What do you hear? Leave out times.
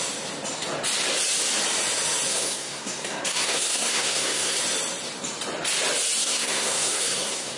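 Vertical automatic coffee bean packing machine running.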